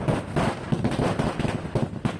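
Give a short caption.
A long string of small firecrackers going off, a rapid, unbroken crackle of bangs as the chain burns along its length.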